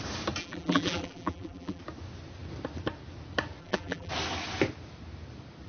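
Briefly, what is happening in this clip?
Handling noise: a string of sharp plastic clicks and knocks, one with a dull thud.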